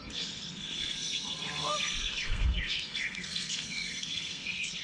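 Several songbirds singing and chirping together, many short rising and falling calls over a steady high tone, with a soft low bump about two and a half seconds in.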